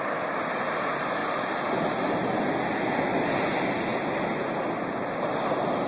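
Ocean surf washing on a beach: a steady rushing of waves.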